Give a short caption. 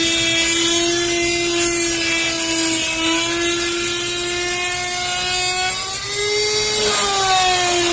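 Dremel rotary tool with a cutoff wheel spinning up and cutting a screwdriver slot into a Chicago screw.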